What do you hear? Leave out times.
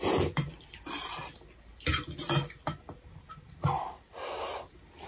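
Eating noodle soup with a spoon: irregular slurps and chewing sounds, with short clicks of a steel spoon against a steel bowl in between.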